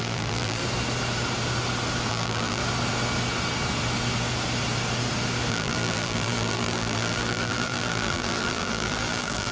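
A steady low machine hum that holds one pitch and level throughout, with a fainter higher tone above it.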